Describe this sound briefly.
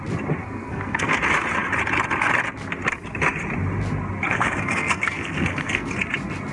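A car idling, heard from inside the cabin as a steady low hum, with irregular rustling and clicking as things are handled in the seat.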